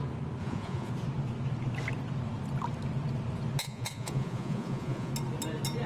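Seasoning oil ladled and poured into a ramen bowl, with a metal ladle and spoon clinking against the bowl: a few sharp knocks about four seconds in, then a quick run of ringing clinks near the end. A steady low hum runs underneath.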